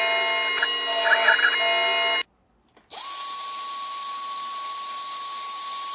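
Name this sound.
CNC mill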